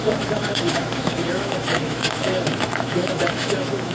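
A stack of Topps Chrome baseball cards being flipped through by hand, cards slid from one hand to the other: faint rustling with a few scattered sharp clicks of the stiff glossy card stock.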